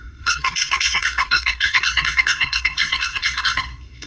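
Squeaky plush dog toy squeezed over and over, about six squeaks a second, starting about half a second in and stopping just before the end.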